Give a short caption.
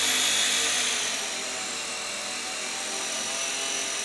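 High-pitched electrical whine from the pulse-driven ignition-coil transmitter, its tones shifting as the drive frequency is swept through the coils' resonance.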